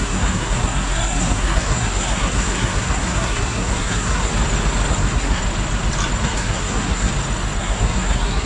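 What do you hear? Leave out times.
Steady low rumble of road traffic and motor vehicles, with a faint steady high-pitched whine above it.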